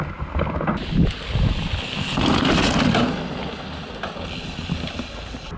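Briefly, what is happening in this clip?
Mountain bikes rolling over a dirt forest trail.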